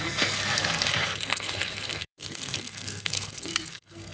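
Eggs frying in hot oil in a pot, a steady sizzle, with a few sharp clicks of eggshells being cracked. The sound breaks off briefly twice.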